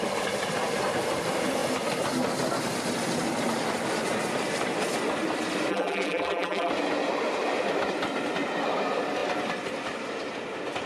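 Rebuilt Bulleid West Country class steam locomotive 34046 Braunton and its coaches passing close at speed. The noise swells as the engine goes by, then eases near the end as the coaches' wheels click over the rail joints.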